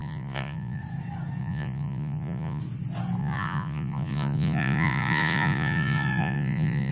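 Chickens clucking, with one long rooster crow about four and a half seconds in, over a steady low hum.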